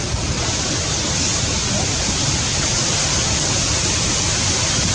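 Steady, even hiss of outdoor background noise, with faint low rumbles and no distinct event.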